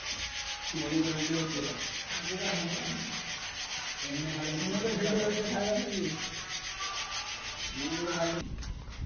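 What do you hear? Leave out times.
A round hand sieve shaken over a plastic sack, fine dry granular material rasping against the metal and mesh in a fast, steady rhythm.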